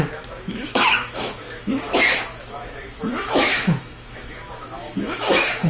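A man sneezing over and over, about five sudden sneezes one to two seconds apart.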